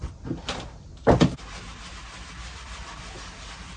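A click, a few light knocks, and a louder double knock about one and a half seconds in: handling noise against the wooden cabin door and fittings during cleaning.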